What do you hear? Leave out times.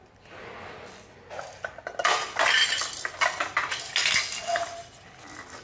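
Small hard plastic toy figures clattering and clicking as they are picked out of a pile and pushed onto the pegs of a plastic base, in irregular bursts of rattling.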